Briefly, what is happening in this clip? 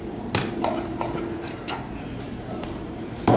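Hands handling paper and cardboard packaging: paper rustling and a scatter of small clicks and taps as pieces are picked up and put down.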